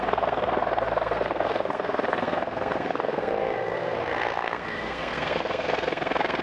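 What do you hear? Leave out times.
Mil Mi-24P helicopter in low flight: heavy main-rotor noise over the steady high whine of its turboshaft engines.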